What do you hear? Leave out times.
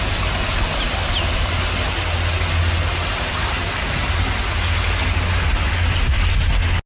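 Outdoor seaside ambience picked up by a phone microphone.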